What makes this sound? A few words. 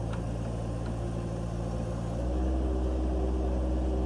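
skid steer engine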